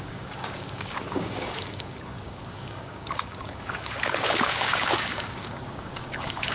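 A hooked bass splashing at the surface as it is reeled up to the side of a bass boat, with water slapping at the hull and a few sharp clicks and knocks. The splashing is loudest about four seconds in, over a faint steady low hum.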